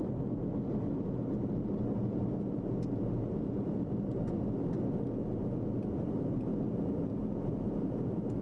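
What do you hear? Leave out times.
Antonov An-22's four Kuznetsov NK-12 turboprops with contra-rotating propellers, droning steadily as heard inside the cockpit on final approach.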